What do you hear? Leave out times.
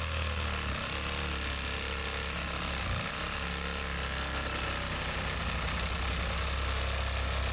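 Makita reciprocating saw cutting through a corroded iron heating vent pipe: a short blip of the trigger.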